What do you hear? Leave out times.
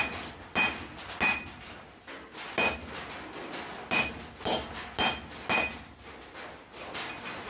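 Hand hammer striking red-hot 1/2-inch round steel bar on an anvil, drawing it out flat.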